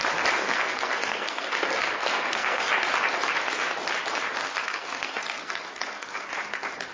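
Audience applauding, a dense patter of many hands clapping that tapers off and stops near the end.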